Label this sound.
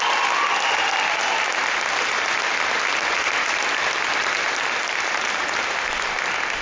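applause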